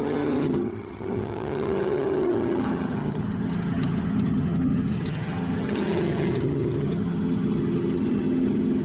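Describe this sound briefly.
McLaren 650S's twin-turbo V8 through an Akrapovic exhaust, revving and accelerating hard, its pitch climbing and dropping several times.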